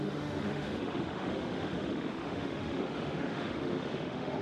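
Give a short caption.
CH-53E Super Stallion helicopters running close by: a steady, loud drone of rotors and turbines with a rushing noise of rotor wash.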